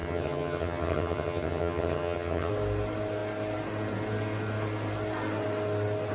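Mountain bike's rear tyre spinning on a wheel-on indoor trainer: a steady drone with a low hum and several held tones above it.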